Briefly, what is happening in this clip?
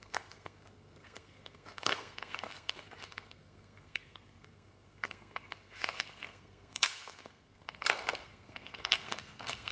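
Thin wrapping sleeve crinkling and rustling as a small camera accessory is unwrapped by hand, in short irregular bursts with a few sharp clicks of plastic parts.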